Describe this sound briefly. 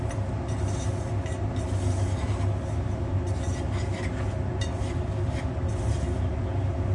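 Steady whirring hum from the stove as oil heats in a frying pan.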